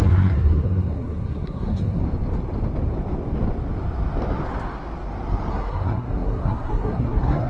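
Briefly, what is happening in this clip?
Riding noise from a bicycle.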